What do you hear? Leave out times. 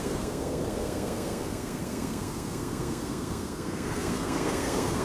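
Ocean surf: a steady, low rushing of moving water with wind on the microphone.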